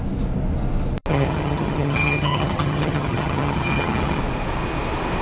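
Steady rumbling running noise of a public-transport vehicle in motion, heard from on board. There is a brief dropout about a second in.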